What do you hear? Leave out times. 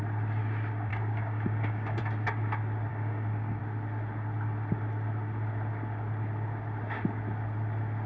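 Underwater pool noise heard through the camera's housing: a steady low hum with an even hiss, and a few faint clicks scattered through it.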